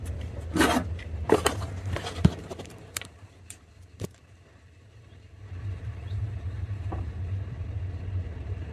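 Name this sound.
rumble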